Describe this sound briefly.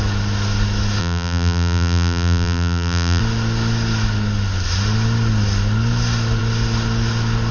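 Motorboat engine running under way.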